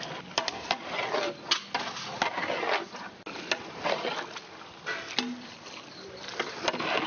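A long wooden paddle stirring diced potatoes through a thick vegetable masala in a large metal cooking pot, with irregular wooden clacks and scrapes against the pot over a wet churning.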